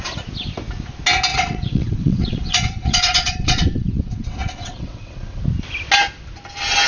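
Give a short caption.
Hydraulic floor jack being pumped to lift a truck's rear axle: a long run of quick, even clicks, with a dull push on each handle stroke.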